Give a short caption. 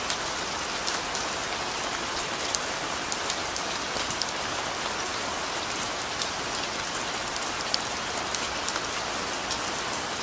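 Steady rain falling, an even hiss with many scattered sharp drop ticks, unchanging throughout.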